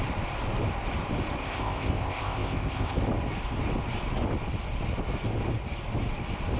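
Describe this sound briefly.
Wind buffeting the microphone of a camera riding along on a moving bicycle, giving a steady, loud rumbling rush.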